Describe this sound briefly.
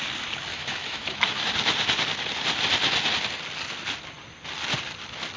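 Red tilapia splashing and sloshing at the pond surface as they take fish feed shaken from a plastic bag.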